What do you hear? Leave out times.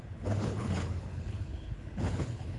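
Double-stack intermodal freight train rolling past: a steady low rumble from the cars.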